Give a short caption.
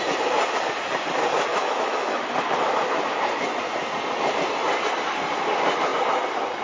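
JR Kyushu 813 series electric train passing close by. It grows louder as it approaches.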